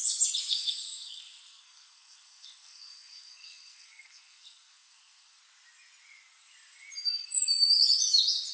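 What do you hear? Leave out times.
Birds chirping and calling in several bursts of high notes, with a faint outdoor hiss between them.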